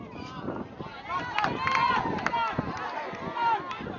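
Several people shouting and calling out at once across a football pitch, louder about halfway through and again near the end, with a few sharp knocks in the middle.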